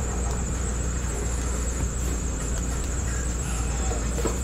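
Low background noise: a steady low hum and a steady high-pitched whine, with a few faint ticks as trading cards are handled.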